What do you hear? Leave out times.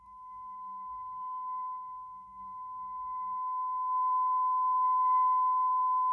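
A vintage 1938 Siemens 8-inch field-coil loudspeaker playing a steady 1 kHz test tone from a tone generator.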